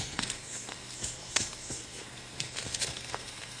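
Irregular light knocks, scuffs and clinks of people climbing over cave rock with their gear, over a faint low hum.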